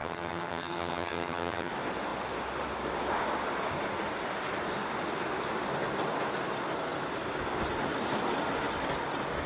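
Steady rumble of a small narrow-gauge passenger wagon rolling along the rails, heard from afar.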